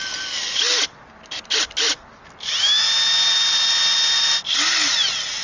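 Electric hand drill with a long drill bit being triggered in short bursts, its motor whine rising and falling with each squeeze. It then runs steadily for about two seconds, cuts off, and gives one more brief rev.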